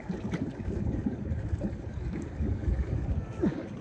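Pool water lapping and sloshing softly around a swimmer floating on his back.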